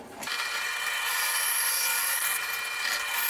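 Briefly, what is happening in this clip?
Drill press switched on with a click, its motor starting and running.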